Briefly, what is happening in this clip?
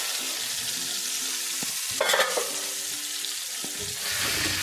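Masala-coated fish fillet sizzling steadily in hot oil on an iron tawa.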